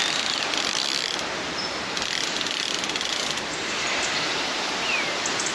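Penn Affinity 7000 fixed-spool fishing reel being cranked, its gears whirring and clicking in two short spells, winding in slack line after a cast.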